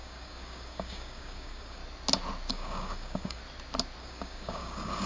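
Computer mouse buttons clicking, a handful of sharp single clicks at irregular spacing, the loudest about two seconds in, over faint room noise.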